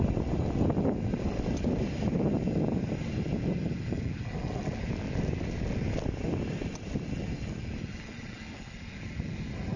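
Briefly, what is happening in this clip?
Mountain bike riding down a dirt trail.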